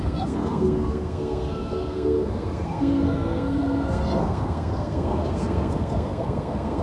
Richmond Green - Sunny, windy and noisy day in Richmond
Pretty noisy environment. Sunday in Richmond on Thames, lots of kids, planes, someone playing an electric guitar not far from me... Although I have a decent, long hair DeadCat, the wind still can be heard.
Sony PCM D100 and a little EQ
Richmond, UK, 22 April